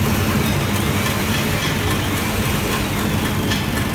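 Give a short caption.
Vegetable bowl cutter running steadily, its motor humming while the blades chop green vegetables in the spinning stainless-steel bowl, with scattered small ticks.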